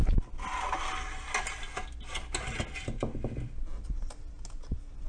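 Sheet-metal outer shell of a 3.5-inch floppy drive being slid off its metal frame by hand: a few sharp metallic clicks, then a scraping slide of about two and a half seconds, followed by light clicks and taps as the opened drive is handled.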